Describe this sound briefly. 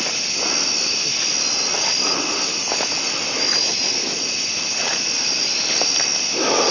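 Steady high-pitched chorus of night insects.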